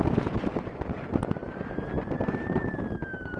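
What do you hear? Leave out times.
Wind rushing over the microphone with motorcycle road noise.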